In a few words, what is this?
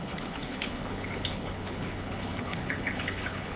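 hum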